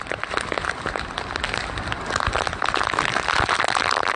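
Hurricane wind driving heavy rain, heard as a dense crackling hiss with gusts rumbling on the microphone. It grows louder about halfway through.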